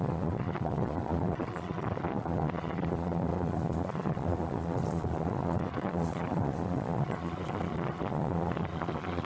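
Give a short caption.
Wind rumbling on the microphone of a camera riding on a moving e-bike, steady throughout, with scattered small clicks and ticks.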